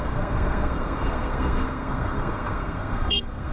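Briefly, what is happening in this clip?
Riding noise from a moving motorcycle: steady wind buffeting on the rider's microphone over the KTM RC 390's single-cylinder engine running at road speed.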